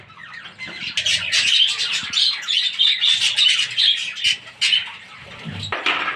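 Budgerigars chattering: a dense run of rapid, high chirps and warbles that thins out near the end.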